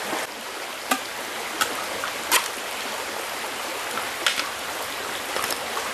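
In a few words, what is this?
stream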